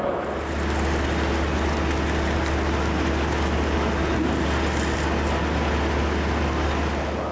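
Low, steady vehicle rumble over a wash of noise, which sets in about half a second in and drops away near the end, with a single brief click about halfway through.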